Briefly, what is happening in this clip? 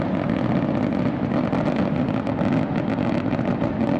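Aerial fireworks barrage: many shells and mines bursting in quick succession, their bangs merging into a continuous heavy rumble with crackling on top.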